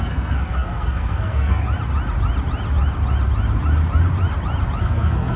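Emergency vehicle siren in a rapid yelp, its pitch sweeping up and down about four times a second, over a steady low rumble.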